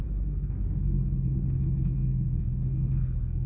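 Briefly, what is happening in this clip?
Ford Mustang's 4.6-litre V8 running steadily at low revs, heard from inside the cabin as the car reverses slowly.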